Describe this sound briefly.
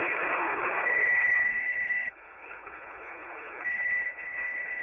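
Hiss from a single-sideband receiver on the 40-meter band, with a steady high whistle over it. The whistle is the carrier of a station tuning up on the frequency that is in use.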